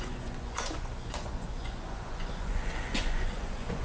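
A few sharp metallic clicks as hand tools, a wrench and a screwdriver, are picked up and handled, over a steady low background hum.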